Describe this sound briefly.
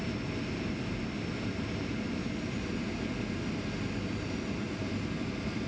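Steady cabin noise inside a Boeing 737-800 on approach: the drone of its CFM56 turbofan engines mixed with airflow rushing past the fuselage, with a low, even hum and no marked change.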